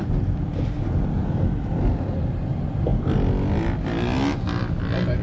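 Dirt bike engine running while riding, loud and steady, with the engine pitch rising briefly about four seconds in.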